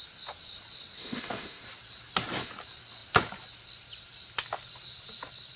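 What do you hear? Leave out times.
Forest insects buzzing steadily at a high pitch, with irregular sharp snaps and crackles throughout.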